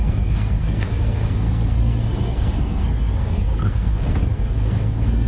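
Steady low engine and road rumble of a car driving, heard from inside the cabin.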